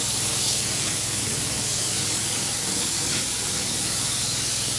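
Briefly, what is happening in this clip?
Carpet-cleaning extraction wand working over carpet: a steady rushing hiss of suction and water spray, with a low steady hum underneath.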